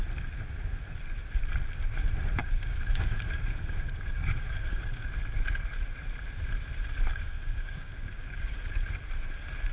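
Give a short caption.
Mountain bike descending a rough, rocky dirt track: wind rumbling on the microphone, with tyre noise and the bike rattling and knocking over the bumps.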